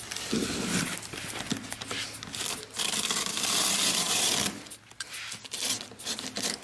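Sharp utility knife slitting the packing tape and cardboard along a long box's edge: a rough scraping rasp for about five seconds, then softer handling noises.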